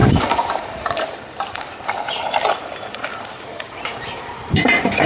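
Cooked chickpeas tipped into a pan of tomato broth with meatballs: a soft splash at the start, then small scattered ticks. A few sharp clicks near the end are the loudest sounds.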